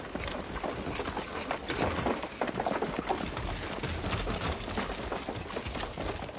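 Horses' hooves clopping on hard ground, a dense, irregular run of hoofbeats that eases off toward the end.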